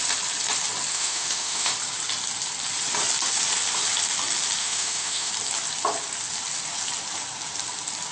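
Dried red chillies, shallots and curry leaves sizzling in hot coconut oil in an iron kadai as they are stirred: a steady hiss with light clicks and scrapes, starting suddenly a moment in.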